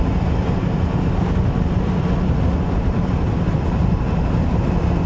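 Triumph Sprint ST 1050's three-cylinder engine running at a steady motorway cruise, with wind rush over a helmet-mounted microphone.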